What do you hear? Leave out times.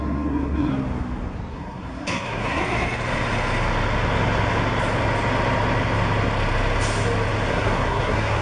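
Fire engine's diesel engine running as the rig pulls out of the station.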